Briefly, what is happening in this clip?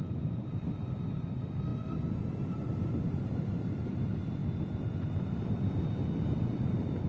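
Zero SR/F electric motorcycle riding.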